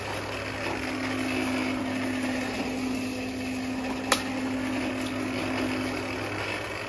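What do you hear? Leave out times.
Worx 40V 14-inch cordless electric lawn mower running and cutting grass: a steady electric whir and hum that wavers and breaks briefly a few times as it is pushed. A few sharp clicks are heard over the whir.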